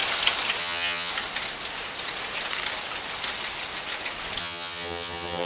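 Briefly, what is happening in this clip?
Heavy rain falling steadily outside, a constant patter of many small drops.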